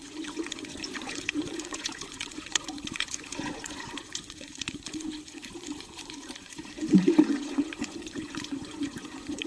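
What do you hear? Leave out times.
Muffled water sloshing and gurgling heard from a camera just under the surface while snorkeling, with a steady low rush and many faint scattered clicks.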